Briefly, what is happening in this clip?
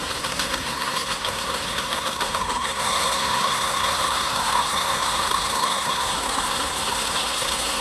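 Model twin-cylinder steam engine running steadily.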